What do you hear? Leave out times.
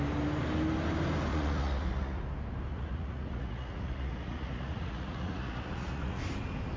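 Articulated diesel city buses at a kerbside stop.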